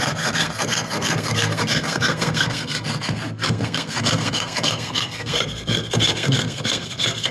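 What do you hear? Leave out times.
Jeweler's saw blade cutting through thin metal sheet in quick, steady back-and-forth strokes, piercing out the background of an engraved pendant design.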